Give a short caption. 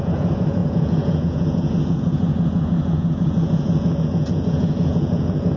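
Pickup truck engine idling steadily with an even exhaust pulse.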